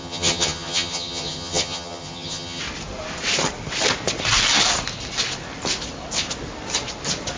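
Shoes stepping, scuffing and pivoting on stone patio paving during fast martial-arts footwork, a quick run of short scrapes and taps. A louder rushing sound swells and peaks about halfway through.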